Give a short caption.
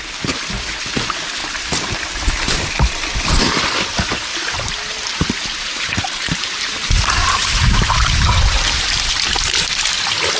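Stream running, with steady splashing and gurgling.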